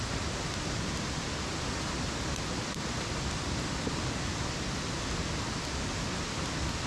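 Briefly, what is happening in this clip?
A steady rushing noise under a few sharp clicks and snaps of wood from a smoking campfire of stacked sticks.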